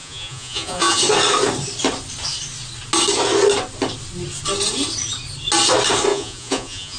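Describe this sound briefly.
Metal spatula scraping and clattering against an aluminium cooking pot as a pot of fried rice is stirred and tossed.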